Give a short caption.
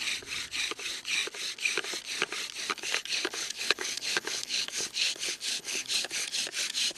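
Bow drill at work: a wooden spindle grinding into a hearth board, driven by quick back-and-forth strokes of the bow, its top turning in a ball bearing set into a Swiss Army knife.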